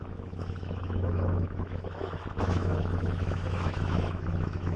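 Steady low drone and rumble of a Philippine National Railways commuter train, heard inside the passenger coach, growing louder about two and a half seconds in.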